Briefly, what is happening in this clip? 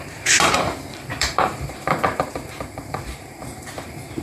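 Metal spoon scraping and tapping on a plate while spreading mashed potato.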